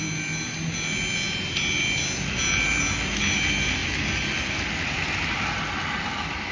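Battery-powered toy train running past close by on plastic track, its motor and wheels whirring, the noise swelling and fading over the last few seconds. Over the first half, chime-like ringing tones hold steady, changing pitch a few times.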